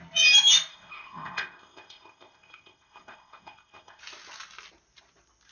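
Steel slide bolt on a barred dog-cage door squealing as it is worked, one loud squeal about half a second in and a shorter one soon after, followed by faint clicks and rattles.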